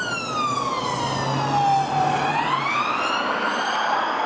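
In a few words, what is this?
police siren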